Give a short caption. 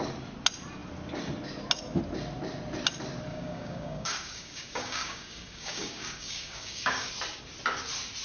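Irregular sharp taps and clicks.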